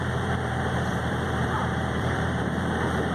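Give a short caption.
A ferry's engine running steadily, a low drone with a constant hum, under the rush of churning wake water.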